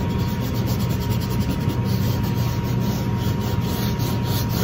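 Cloth rag rubbing in quick repeated strokes on a coarse, oil-stained canvas, wiping wet paint back off the surface, over a steady low hum.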